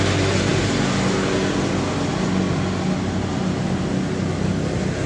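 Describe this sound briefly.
A low mechanical hum with a steady pitched drone, like a running motor.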